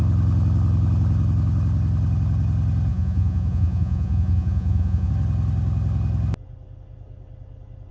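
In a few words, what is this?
car engine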